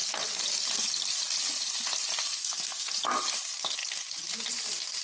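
Malabar spinach stems and potatoes frying in hot oil in a wok: a steady sizzle, with a few sharp clicks and taps scattered through it.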